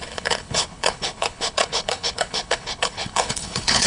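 Scissors cutting through cardstock in a quick run of short, crisp snips, several a second, with a louder clatter near the end.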